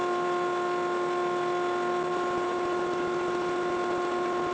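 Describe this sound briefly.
Bandsaw and 4-inch Grizzly dust collector running with a steady hum, while the bandsaw blade cuts a wooden board held in a taper jig. An added high hiss of the cut comes in three stretches.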